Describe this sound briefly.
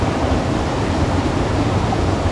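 Waterfall: water falling and splashing in a steady, unbroken rush, heaviest in the low and middle range.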